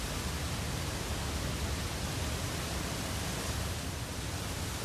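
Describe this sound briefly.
Loud, steady rush of Niagara's Horseshoe Falls pouring past a tunnel portal directly behind the falling water.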